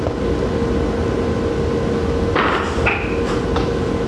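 Steady low hum of room tone, with a faint tap soon after the start, a short rustle of handling about two and a half seconds in, a brief high tone just after it, and another faint tap near the end.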